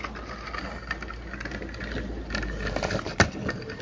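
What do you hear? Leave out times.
Diecast Corgi Major car transporter pushed by hand across a textured mat.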